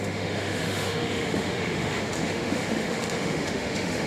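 A steady low hum over a constant background noise, with a few faint, short clicks.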